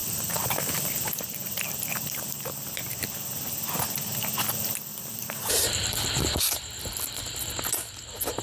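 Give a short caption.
Close-miked wet chewing and lip smacking, many small sharp clicks, from someone eating rice and fish curry by hand.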